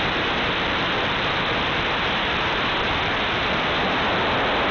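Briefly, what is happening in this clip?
Steady, loud rushing noise of airflow over a small onboard camera's microphone on an RC model plane in flight, with no distinct motor or propeller tone standing out.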